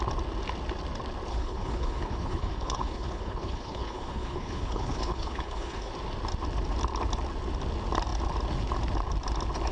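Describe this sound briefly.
Mountain bike rolling over a gravel dirt track, heard from a handlebar-mounted camera: wind rumbling on the microphone over tyre noise, with scattered clicks and rattles from the bike.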